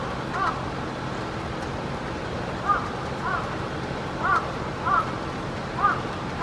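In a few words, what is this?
crow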